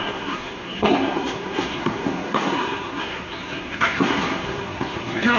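Tennis balls struck by racquets in a short rally: three sharp hits about a second and a half apart, with a few fainter knocks between them.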